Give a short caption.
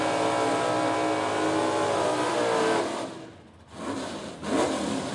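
Chevy Nova drag cars' V8 engines running at full throttle down a drag strip, their pitch climbing and falling through the gears. The sound comes in several edited passes that change abruptly from one to the next.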